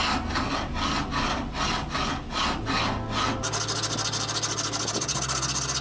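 Hand file rasping across the jaw of an old leg vise in even strokes, about two a second. About three seconds in, the strokes give way to a steady high hiss.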